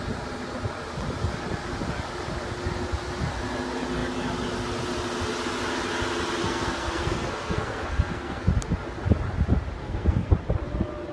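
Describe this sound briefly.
Steady road and engine hum.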